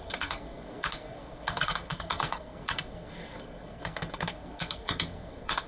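Computer keyboard being typed on: short runs of key clicks with brief pauses between them, as a command is entered.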